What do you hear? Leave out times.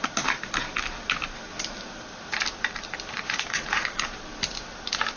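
Light, irregular metallic clicks of a hex screwdriver engaging and turning the small screws of a GPU waterblock's backplate during cross-tightening, with a dozen or more sharp clicks at uneven intervals.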